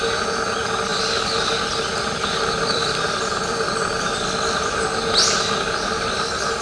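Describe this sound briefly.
Steady insect droning.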